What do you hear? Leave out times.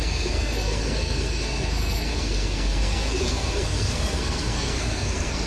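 Steady low rumble of a car driving: engine and tyre noise on the road, with no sudden events.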